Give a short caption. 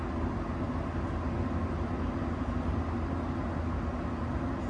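Rubber-tyred Montreal metro train running at steady speed, heard from inside the car: an even rumble with a low steady hum over it.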